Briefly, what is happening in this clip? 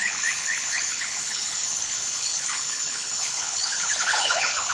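Birdsong over a steady, high insect chorus.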